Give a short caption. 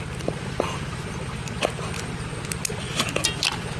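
Irregular sharp clicks and cracks of raw crab shells being broken apart and handled by hand, over a faint low hum.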